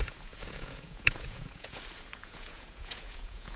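Footsteps of a hiker walking on a dirt path, irregular low thuds with rustling, and one sharp click about a second in.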